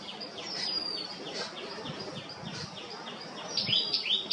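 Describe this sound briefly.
Asian green bee-eater calling: bursts of rapid chirps, each a quick run of short falling notes, repeated several times.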